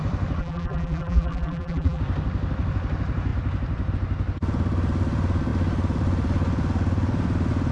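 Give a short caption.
Allis-Chalmers 200 tractor's diesel engine running steadily under load as it drives a New Idea square baler.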